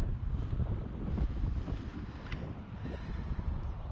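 Strong wind buffeting the microphone, heard as a loud, fluttering low rumble.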